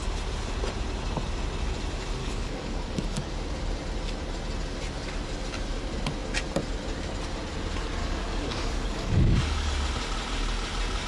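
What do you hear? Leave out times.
Steady running noise of a car at close range, with a few light clicks of handling.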